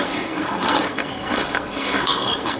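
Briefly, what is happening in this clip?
Someone quietly eating Frosted Flakes cereal in milk: soft chewing and crunching, with a metal spoon clicking against a ceramic bowl now and then.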